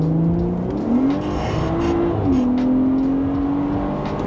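BMW E90 3 Series engine under acceleration, with road noise. Its pitch climbs sharply about a second in, holds high, then drops at about two and a half seconds as a gear change, and runs steadily after that.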